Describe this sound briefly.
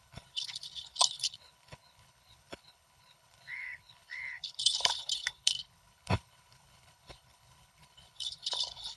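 Small bite-alarm bells on hand-lines jingling in three short bursts as a fish tugs at the bait, with a few short bird chirps in between.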